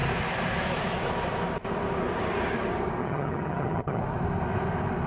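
Mirage volcano show's gas fire jets burning with a loud rushing hiss over a deep steady rumble; the hiss fades about three seconds in as the flames die down. The sound cuts out briefly twice.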